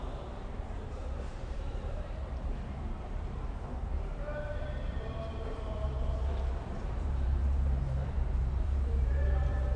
Berlin, Sanderstr. - night sounds
saturday night ambience sanderstr. neukölln berlin
Berlin, Deutschland, 6 November, 23:15